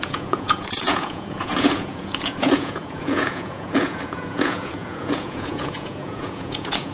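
Thin, crisp homemade potato chips crackling and snapping as they are broken in the fingers: a string of sharp crunches about every half second to second. The loudest comes about a second in, and they grow fainter toward the end. It is the crunch of well-fried, crispy chips.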